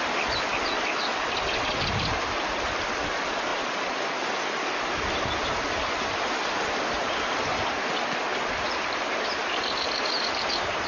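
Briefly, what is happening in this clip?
Fast river current rushing steadily.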